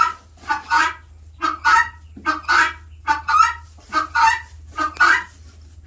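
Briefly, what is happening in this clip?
Helmeted guineafowl giving its loud alarm call.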